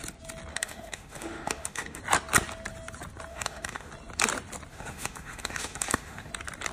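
Foil sterile peel pouch of a Ventralex hernia mesh being pulled open and handled by gloved hands: a run of crinkling and crackling, with louder crackles about two and four seconds in. A faint high tone sounds on and off in the first half.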